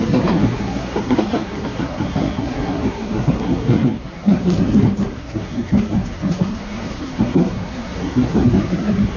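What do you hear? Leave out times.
Interior running noise of an N700-series Shinkansen train heard through the passenger-cabin window: a low, uneven rumble from the wheels and body, with a few sharp clacks from the track, as the train runs slowly into a station.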